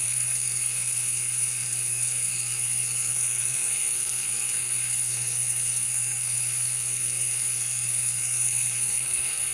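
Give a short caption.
Small electric motor of a rotating display turntable whirring steadily.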